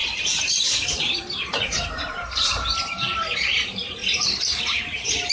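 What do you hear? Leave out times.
Red avadavats (strawberry finches) chirping and twittering: quick runs of high-pitched chirps, with a couple of short lulls.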